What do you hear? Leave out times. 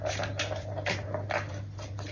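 Plastic balls rolling and rattling around the track of a cat ball-tower toy, with irregular sharp clicks and taps as kittens bat the balls and paw the plastic.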